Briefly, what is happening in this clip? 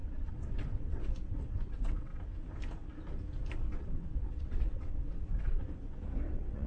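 Campervan driving over a potholed gravel road: a steady low rumble of engine and tyres, with scattered clicks and knocks from the rough surface.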